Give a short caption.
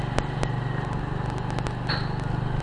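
Motorcycle engine running steadily while riding in city traffic, with road noise.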